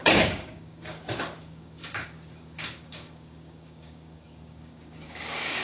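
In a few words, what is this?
car door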